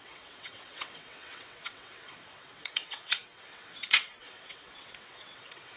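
Pliers working at a bit of twisted wire on a chainsaw's choke lever: a scatter of sharp metallic clicks and snaps. They are loudest and closest together a little past the middle.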